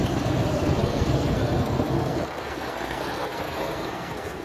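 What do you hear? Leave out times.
MAN TGS 18.400 truck's six-cylinder diesel engine idling steadily.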